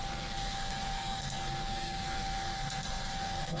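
A few faint computer mouse clicks over a steady background hiss with a thin, constant whine.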